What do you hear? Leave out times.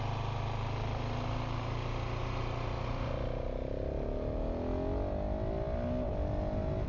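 KTM 690 SMC R's LC4 690 cc single-cylinder engine under way, pulling hard with the revs climbing and dropping back several times as the rider shifts and rolls the throttle on and off.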